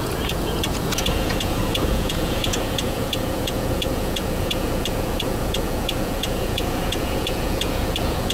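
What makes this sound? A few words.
turn signal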